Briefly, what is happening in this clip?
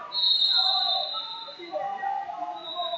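Voices of people calling out in a large hall during a wrestling bout.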